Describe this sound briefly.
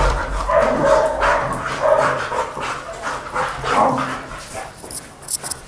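Two dogs play-fighting, with dog vocal sounds and scuffling on a hard stone floor.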